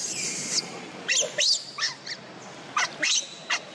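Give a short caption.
Baby macaque crying: a string of short, high squeals, each sweeping up in pitch, repeated many times.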